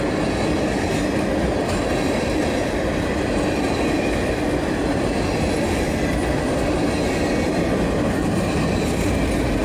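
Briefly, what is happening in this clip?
A freight train of empty covered hopper cars rolling steadily past, with a continuous rumble and clatter of wheels on the rails.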